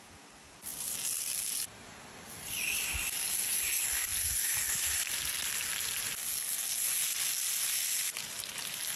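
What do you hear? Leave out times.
Salmon steaks sizzling on a hot stone slab over embers: a loud, high hiss that starts and stops abruptly several times.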